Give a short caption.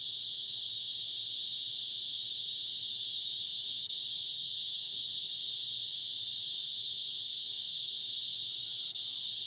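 A steady high-pitched hiss, with no separate clicks standing out.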